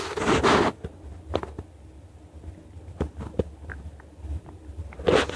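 A cat gnawing and biting at a hard Greenies dental chew on a rug: rasping scrapes and small sharp clicks, with a louder scraping spell about a second long at the start and another about five seconds in.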